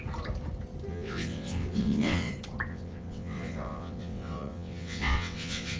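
Rice being washed by hand in a rice cooker's inner pot: water sloshing and grains rubbed against the pot, with sharper splashes about one and a half and about four and a half seconds in.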